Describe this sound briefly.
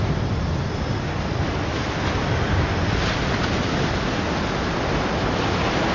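Ocean surf washing onto a beach, with wind.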